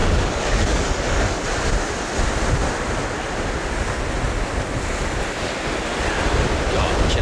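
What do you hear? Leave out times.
Sea waves breaking and washing up the beach, with wind buffeting the microphone in gusts.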